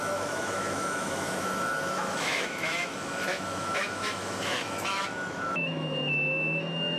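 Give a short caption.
Construction-site noise in a large building shell: machinery running with a steady high whine, and repeated sharp metallic knocks and clanks.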